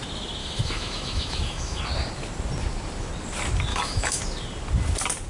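A small bird chirps and trills in the first half. Then the walker's footsteps go through woodland undergrowth, with a few sharp cracks and thumps, the loudest a little before the end.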